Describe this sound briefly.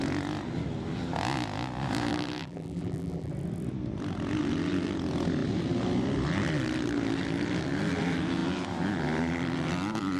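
Motocross bike engines racing past, revving up and down through the corners, their pitch rising and falling with the throttle.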